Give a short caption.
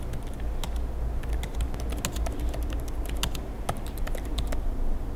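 Typing on a laptop keyboard.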